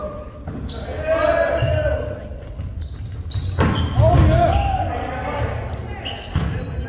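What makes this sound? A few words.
volleyball game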